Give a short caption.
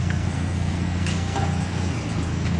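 Crab omelette frying in hot oil in a wok over a charcoal fire: a steady sizzle, with a few clicks of the metal ladle and spatula against the wok, over a low steady hum.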